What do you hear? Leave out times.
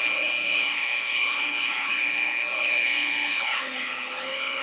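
Dremel rotary tool with a 540 cut-off wheel grinding through a disc padlock: a high motor whine over a grinding hiss.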